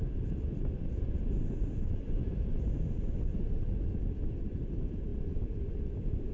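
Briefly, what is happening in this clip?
Airflow buffeting the microphone of a handheld camera on a tandem paraglider in flight: a loud, steady low rumble of wind noise.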